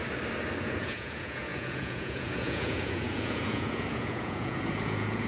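Water tanker truck's engine running as the truck pulls past and away up the road, with a short sharp hiss about half a second in.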